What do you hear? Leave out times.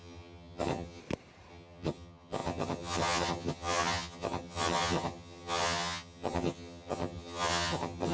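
Aerial fireworks firing.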